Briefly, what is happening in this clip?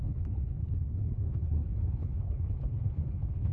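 Car driving on a gravel road, heard from inside the cabin: a steady low rumble of engine and tyres on loose gravel, with a few sharp ticks.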